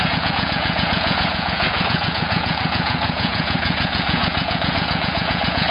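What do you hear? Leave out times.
Engine of a homemade hydraulic stump-pulling machine running steadily with a fast, even beat.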